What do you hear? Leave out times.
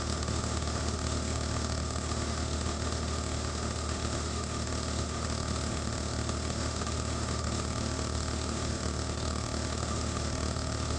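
Small single-cylinder 224cc engine running steadily at cruising throttle, pushing a flat-bottom jon boat with a 7-inch two-blade prop. The pitch and level hold constant.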